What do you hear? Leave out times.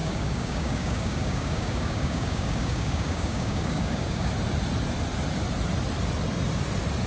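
The Nile's rapids and falls at Murchison Falls: heavy white water rushing, a steady deep noise that does not change.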